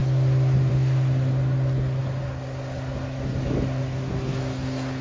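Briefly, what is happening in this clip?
Steady low drone of a ship's engines, with wind on the microphone.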